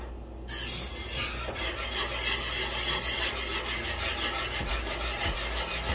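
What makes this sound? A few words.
stirring spoon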